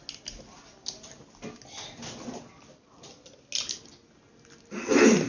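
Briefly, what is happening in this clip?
Children chewing and drinking down cold water.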